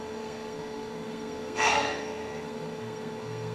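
A single short, sharp breath or gasp from a man about halfway through, over a steady room hum with a faint constant tone.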